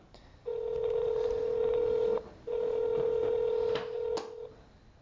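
Telephone ringback tone from a mobile phone's speaker: two long steady tones of about two seconds each, with a short break between, while the dialled number rings. A brief handling bump comes right at the start.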